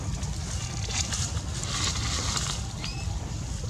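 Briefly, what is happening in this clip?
Dry leaf litter rustling and crackling in short bursts as macaques shift about on it, with a few brief high squeaks over a steady low rumble.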